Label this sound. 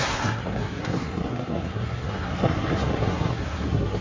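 tractor engine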